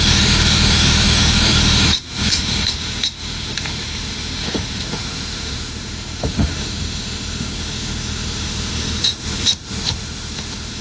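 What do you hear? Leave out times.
Steady hum of an engine running in the background, with scattered sharp metal clicks and knocks as a formwork tensioner clamp is slid onto a tie rod and tightened by hand.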